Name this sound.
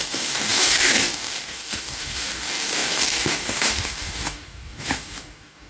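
bubble wrap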